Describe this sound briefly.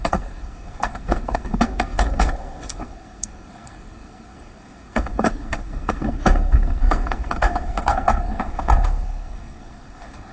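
Hands taking screws and a metal mounting plate off the plastic back of an LCD monitor.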